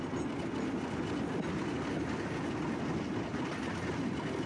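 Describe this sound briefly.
Diesel locomotive working hard at the head of a train, heard from a carriage window just behind it, with wheels clattering over the rails.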